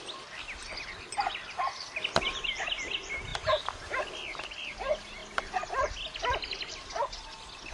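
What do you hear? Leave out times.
Hare-hunting hounds yelping and giving tongue on a trail, mixed with birds chirping: many short, overlapping calls throughout.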